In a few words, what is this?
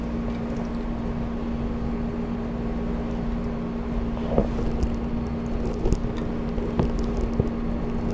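hum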